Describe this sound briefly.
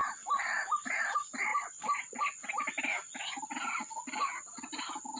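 White-breasted waterhen (ruak-ruak) calling.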